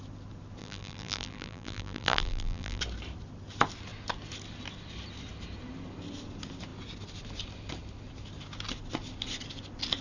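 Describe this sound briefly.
Whittling knife cutting into a block of wood.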